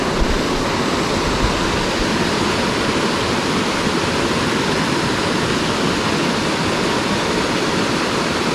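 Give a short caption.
Small waterfall and creek water rushing steadily into a pool, an even constant noise.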